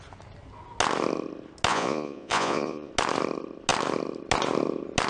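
Semi-automatic pistol firing seven shots in a steady string, about two-thirds of a second apart, starting a little over half a second in; each shot rings on with an echo off the walls of the shooting bay.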